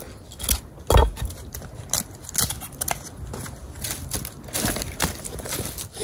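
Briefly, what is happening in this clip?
A few sharp axe blows into wood.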